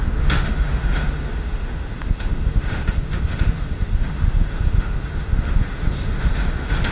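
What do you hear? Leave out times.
Wind rushing over the camera microphone on a swinging Star Flyer chair ride high in the air: a steady low rumble and buffeting, with scattered clicks and rattles through it.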